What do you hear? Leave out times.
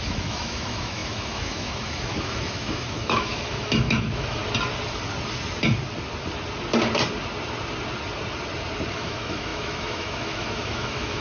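Steel ladle stirring a sauce boiling hard in a wok, over a steady sizzle and hiss.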